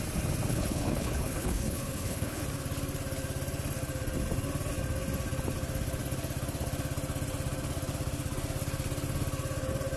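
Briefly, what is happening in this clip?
TVS Apache RTR 180's single-cylinder four-stroke engine running at low, fairly steady revs as the motorcycle is ridden slowly.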